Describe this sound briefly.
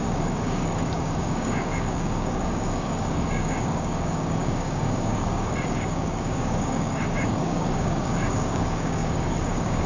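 Steady, high-pitched drone of insects singing in the trees, over quiet outdoor background noise.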